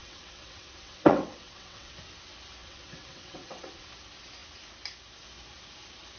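Onions frying in a cast iron skillet, a steady low sizzle, while a spoon stirs sauce in a small glass bowl with a few light clicks. One loud, short knock comes nearly one and a half seconds in.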